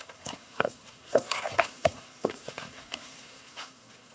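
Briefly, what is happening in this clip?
A kitten scrabbling and clawing inside a cardboard box.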